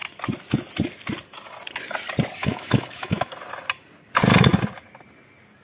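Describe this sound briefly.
Stihl MS 382 two-stroke chainsaw being pull-started over and over, its recoil starter cranking the engine in stretches of quick knocks.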